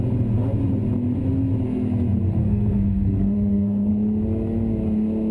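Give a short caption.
BMW E36 M3's 3.0-litre straight-six engine running hard, heard from inside the cabin.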